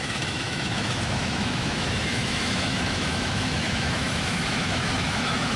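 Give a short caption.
Double-stack container train rolling past, with steady wheel and rail noise.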